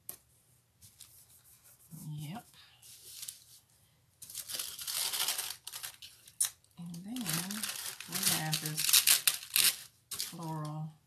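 Paper sheets crinkling and rustling with tearing-like sounds as planner pages and sticker sheets are handled and stickers peeled, in two spells from about four to ten seconds in.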